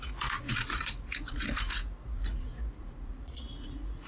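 Computer keyboard being typed on: a quick, irregular run of keystroke clicks in the first half, then a couple of clicks near the end.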